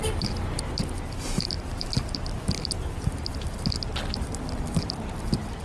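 Someone chewing close to the microphone: irregular small wet clicks and soft thumps, several a second, over a low hum.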